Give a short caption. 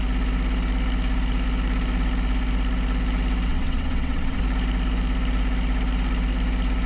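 Washing machine drum spinning at speed during its spin cycle, heard from inside the drum: a loud, steady low rumble with a constant hum that does not change.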